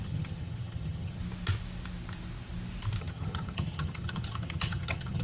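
Typing on a computer keyboard: faint, irregular key clicks in quick runs, with one louder keystroke about one and a half seconds in.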